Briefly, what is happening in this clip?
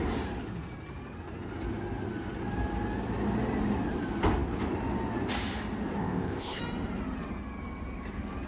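Autocar ACX Heil Freedom front-loader garbage truck running on compressed natural gas, its engine and hydraulics whining up and down in pitch, with a few sharp knocks as trash cans are emptied into the carry can on its forks.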